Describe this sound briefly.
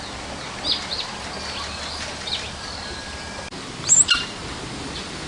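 Small birds chirping in the background, many short high calls over a faint steady outdoor hiss.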